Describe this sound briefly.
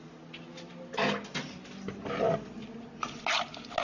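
A metal spoon stirring a sticky chili-paste and onion marinade in a non-stick pot, scraping and clinking against the pot.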